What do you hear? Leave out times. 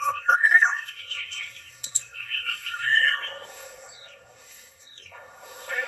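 Caged black-naped oriole of the Sumbawa variety (kepodang Sumbawa) singing in bursts.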